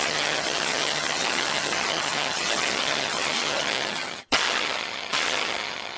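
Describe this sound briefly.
AK-47 rifle fire into an armored SUV's windshield.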